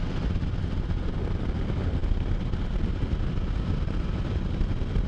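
Can-Am Spyder three-wheeled roadster riding at road speed: steady engine and wind noise.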